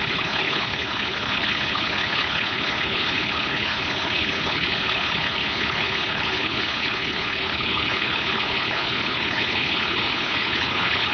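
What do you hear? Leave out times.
New Holland 480 tractor's diesel engine running steadily while it drives a wheat thresher through a long shaft, together with the steady whir of the thresher as straw is fed in. The sound is loud and unchanging.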